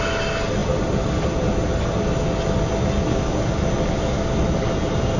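CNC vertical mill running a drilling cycle: the spindle turning a twist drill that feeds steadily down into a metal block, a constant machine noise. A faint whine fades out about a second in.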